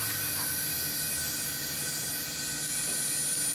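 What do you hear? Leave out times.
Steady suction hiss of a surgical smoke evacuator running beside the skin.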